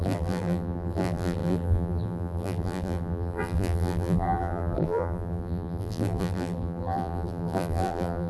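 Cleaver chopping cooked goat skin on a plastic cutting board: knocks at about one chop a second, the loudest about four and a half seconds in.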